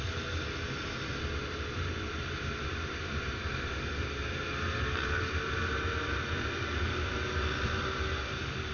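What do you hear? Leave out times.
BMW F800R's parallel-twin engine running under way, its pitch rising and falling several times with the throttle, over steady wind rush on the microphone.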